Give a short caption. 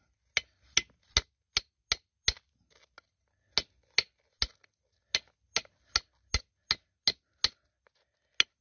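Steel hammer striking a lump of quartz-bearing rock over and over, chipping it apart to expose gold inside.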